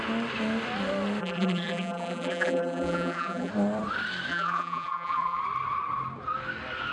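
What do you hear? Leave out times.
BMW E30 sliding around a cone slalom: its tyres squeal in a long, wavering screech while the engine revs rise and fall again and again.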